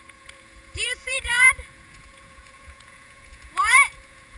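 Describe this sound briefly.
Skis sliding over snow, with low wind rumble on the GoPro's microphone.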